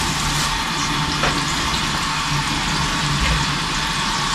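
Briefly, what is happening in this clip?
Hot oily liquid sizzling steadily in a large steel cooking pot, with a few short knocks and clicks.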